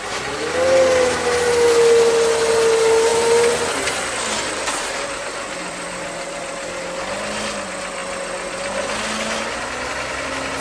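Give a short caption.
Komatsu WA320-6 wheel loader's Cummins diesel engine revving up and down as the loader pushes into a dirt pile and lifts a full bucket.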